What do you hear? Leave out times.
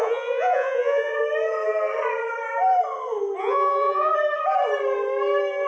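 A Siberian husky and two English springer spaniels howling together.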